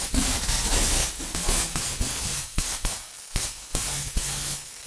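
Close rustling with many scattered sharp clicks and knocks, and now and then a faint low hum.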